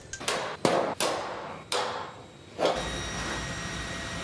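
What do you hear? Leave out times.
A few sharp knocks, each with a short ring.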